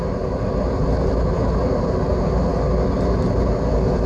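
Steady low background hum of room noise with a faint steady tone, and no distinct sounds.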